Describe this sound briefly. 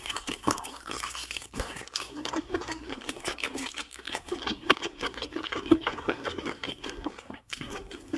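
A person chewing and crunching food close to the microphone, in a continuous irregular run of small clicks and bites.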